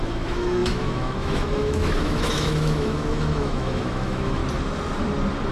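Bus engine and road noise heard from inside the moving bus, the engine note climbing in pitch over the first couple of seconds as it pulls along, with light rattles from the cabin.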